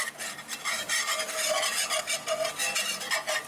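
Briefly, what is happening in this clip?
Wire whisk scraping rapidly and loudly round the bottom of a cast-iron skillet, beating flour into beef drippings for a roux.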